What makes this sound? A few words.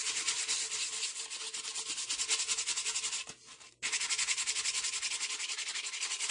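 sandpaper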